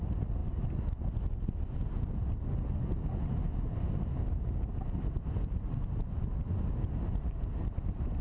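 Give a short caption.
Steady, loud low rumble of wind buffeting the microphone of a camera mounted on a hang glider in flight, from the airflow of its gliding speed.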